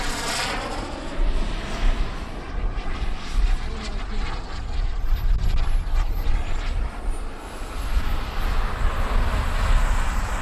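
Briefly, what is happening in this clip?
Turbine engine of a radio-controlled model jet flying fast passes, its whine swelling and fading several times as it comes by, with a high whistle that glides in pitch. Wind rumbles on the microphone underneath.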